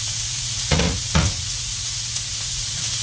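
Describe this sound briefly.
Chopped onions and green peppers sizzling in hot oil in a nonstick frying pan, a steady frying hiss. A few sharp knocks sound over it.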